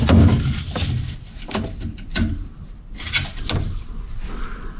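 A few short knocks and clicks, the loudest about a third of a second in, with light rustling between them, as a gloved hand handles wiring and parts inside a combi boiler's casing.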